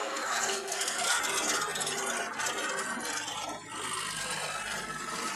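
Scraping and rubbing of a phone microphone against clothing as the phone is handled, over a steady low hum.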